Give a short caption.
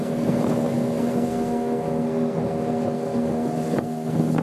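Outboard motor of a small open boat running steadily at cruising speed, with water rushing past the hull and wind buffeting the microphone.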